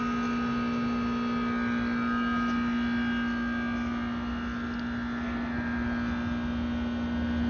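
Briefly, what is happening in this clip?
2008 Trane XB13 heat pump's outdoor unit running in its defrost cycle, its reciprocating compressor giving a steady hum.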